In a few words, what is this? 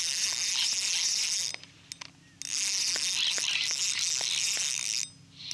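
fishing reel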